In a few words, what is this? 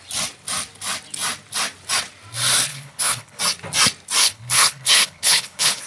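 knife scraping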